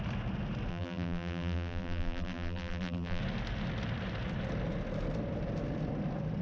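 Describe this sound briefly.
Tunnel car wash heard from inside the car: big spinning wash brushes scrubbing and slapping over the windshield and body, with water spraying, a steady heavy rumble.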